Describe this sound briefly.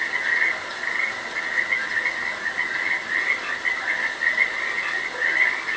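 Night chorus of frogs: many high calls overlapping into a steady, pulsing chorus.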